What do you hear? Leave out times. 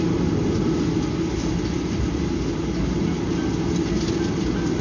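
Jet airliner's engines running steadily, with a low rumble and hum, heard from inside the passenger cabin while the plane taxis on the ground.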